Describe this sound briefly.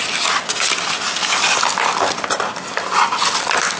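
Yellow padded bubble mailer being torn open by hand.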